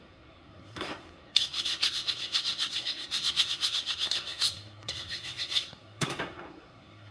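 Rasping scrapes: one about half a second in, then a rapid run of strokes lasting about three seconds, a shorter run, and a last single scrape.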